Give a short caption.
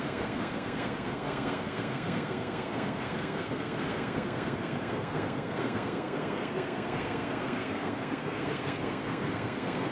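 Freight train of open gondola wagons rolling past at speed: a steady, loud rumble and clatter of steel wheels on the rails.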